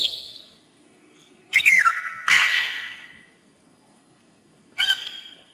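Rainbow lorikeet giving shrill calls that fall in pitch: one at the start, two close together about one and a half seconds in (the second harsher and more screechy), and a shorter one near the end.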